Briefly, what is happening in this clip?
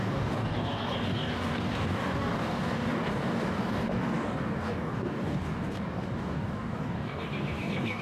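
Road traffic going by, a car passing with a steady rumble and tyre noise.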